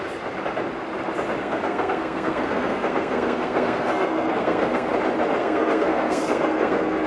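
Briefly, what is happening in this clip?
JR West 103-series electric train crossing a steel girder railway bridge, its wheels running over the bridge with a steady hum beneath.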